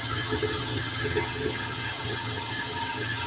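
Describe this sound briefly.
Vibratory bowl feeder of an eyelet machine running: a steady low electromagnetic hum, with metal eyelets chattering and rattling against the steel bowl as they feed along its spiral track.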